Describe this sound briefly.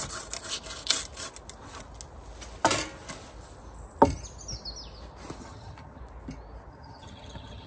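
About five sharp knocks on wood in quick succession.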